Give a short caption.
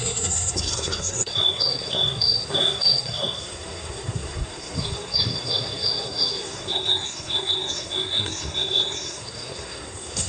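Small songbirds singing in a garden: varied high chirps and short trills.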